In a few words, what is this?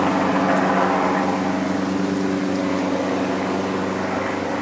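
helicopter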